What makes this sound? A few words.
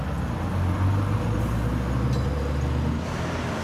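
car engine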